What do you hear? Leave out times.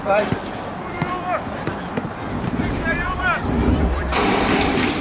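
Open-air ambience at a football ground: scattered, indistinct voices of players and spectators talking and calling, with no clear words.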